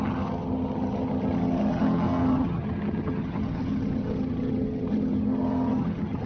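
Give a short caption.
ATV engine running under way, revving up and down again and again.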